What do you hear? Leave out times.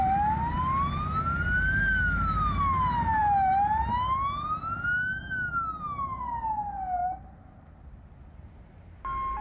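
Emergency vehicle sirens on passing vehicles.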